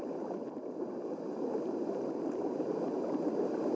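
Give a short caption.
Steady rushing water noise recorded underwater.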